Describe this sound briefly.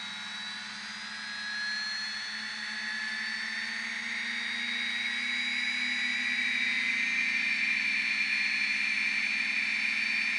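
Three 60mm brushless DC fans starting up together.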